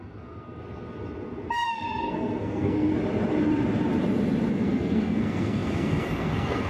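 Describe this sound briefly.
A Mercitalia Rail E652 electric locomotive passes, hauling a container freight train.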